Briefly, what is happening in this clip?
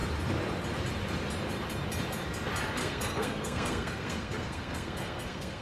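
Loaded ethanol tank cars of a freight train rolling past, their wheels clacking over the rail joints and crossing.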